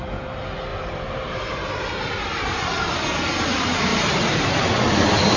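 Jet airliner flying past, its engine roar building steadily to its loudest near the end, with a hollow sweeping tone running through the noise.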